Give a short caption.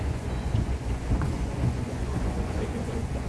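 Steady low rumble of background noise, with faint voices of nearby people murmuring.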